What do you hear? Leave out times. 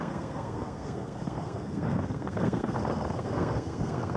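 Wind buffeting the microphone on a moving motorcycle, with the bike's engine running underneath in a steady rush of noise.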